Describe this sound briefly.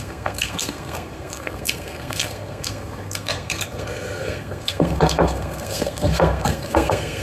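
Eating sounds.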